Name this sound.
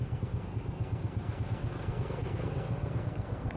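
motorcycle engine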